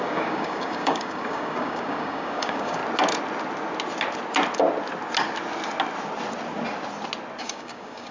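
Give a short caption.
Hand tools on an engine: a ratchet and socket working a belt-tensioner bolt loose, giving irregular metallic clicks and clinks.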